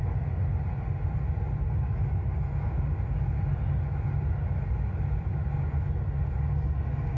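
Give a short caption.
Dubai Metro train running at speed on elevated track, heard from inside the front car: a steady, even, low rumble that does not change.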